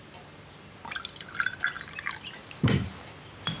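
Water dripping and plinking in a glass bowl, followed by a heavy knock about three seconds in and a sharp click shortly after.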